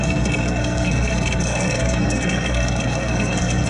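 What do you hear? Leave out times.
Steady mechanical hum of the pond's water pump, heard underwater, holding several steady tones without a break.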